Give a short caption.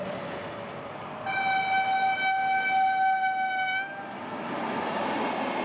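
Locomotive horns sounding again and again.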